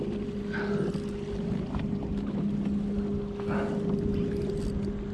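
Outboard motor running steadily at trolling speed, a constant low hum, with water and wind noise around the boat.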